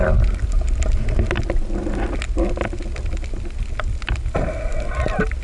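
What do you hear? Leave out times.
Underwater sound around a camera held below the surface while snorkeling.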